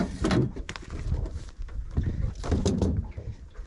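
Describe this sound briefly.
Irregular knocks and thuds on a small boat's deck as a landed barramundi in a landing net is handled on the floor.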